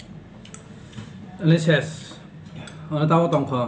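Wooden chopsticks clicking and scraping against ceramic bowls while noodles are eaten. A person's voice is heard briefly around the middle and again near the end, louder than the clicks.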